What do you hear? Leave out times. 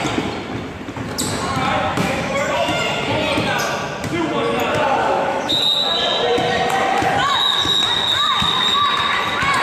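Basketball bouncing on a hardwood gym floor during a game, mixed with players' voices and shouts in a large, echoing gym.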